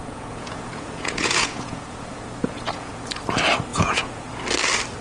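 Soft mouth noises of a person chewing a mouthful of caviar: scattered wet clicks and lip smacks, with a few brief hissy breaths or sniffs between them.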